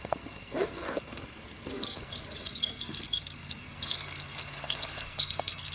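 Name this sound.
bell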